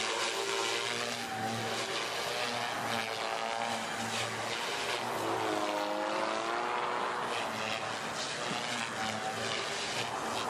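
Radio-controlled Devil 380 Fast helicopter flying aerobatics: a steady motor-and-rotor whine whose pitch keeps shifting with the manoeuvres, dipping low and climbing back about five and a half seconds in.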